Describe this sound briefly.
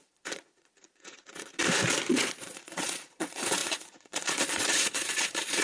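Plastic packaging crinkling and tearing by hand in irregular bursts: a courier bag being opened and clear plastic film pulled off a wire iron stand.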